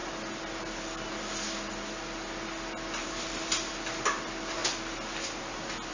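Steady machine hum from a running fan, with a few faint clicks about three and a half to four and a half seconds in.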